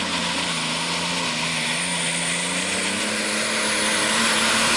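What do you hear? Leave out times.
Super stock or pro stock pulling tractor's turbocharged diesel engine under load.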